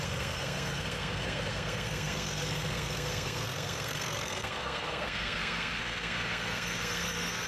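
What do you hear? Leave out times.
Heavy diesel machinery running steadily on a railway track-renewal site: bulldozer, excavators and a ballast train's engines, a constant low drone. A high-pitched whine comes and goes several times over it.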